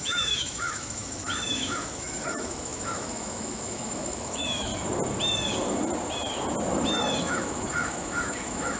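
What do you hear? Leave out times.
Crows cawing in quick runs of short calls, with sharper, higher down-slurred bird calls repeating above them.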